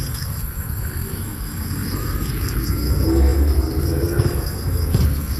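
A steady low rumble that grows louder in the second half.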